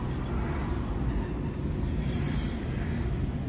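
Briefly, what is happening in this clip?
Steady road and engine rumble of a car driving, heard from inside the cabin.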